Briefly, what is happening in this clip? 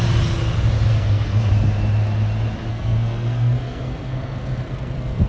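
City street traffic: a continuous rumble of car and scooter engines.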